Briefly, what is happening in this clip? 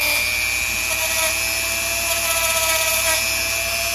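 Small power grinding tool running steadily as it grinds away a blob of solder on the side of a soldered typewriter type slug; its whine sags and recovers several times as it bites into the metal.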